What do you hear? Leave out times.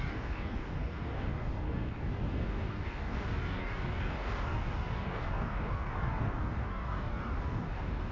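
Car driving in city traffic: a steady rumble of engine and tyre noise, with the sound of passing traffic.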